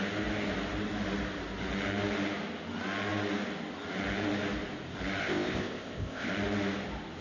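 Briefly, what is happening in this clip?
Several motorcycle engines revving hard as the riders loop inside a steel globe of death.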